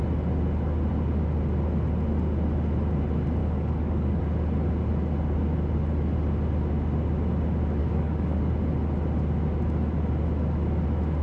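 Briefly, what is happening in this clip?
Airliner cabin noise at cruising altitude: the steady rumble of the engines and airflow, heaviest in the low range, with a few faint, even whining tones above it.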